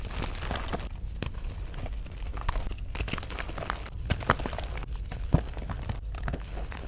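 Soft pressed-powder shapes crumbling between squeezing hands into loose powder: irregular soft crunches and crackles, with a couple of sharper crunches about four and five seconds in.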